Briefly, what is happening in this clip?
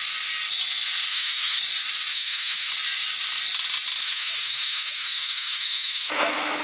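Table saw cutting through a thick block of wood.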